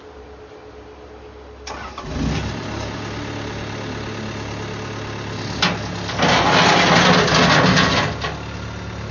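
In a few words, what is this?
skid steer engine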